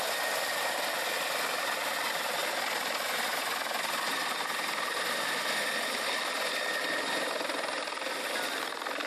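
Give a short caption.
Helicopter landing, its rotor and turbine running in a steady dense roar, with the rotor downwash blowing across the microphone.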